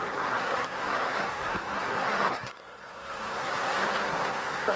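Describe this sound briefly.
Heavy thunderstorm rain pouring down with gusting high wind.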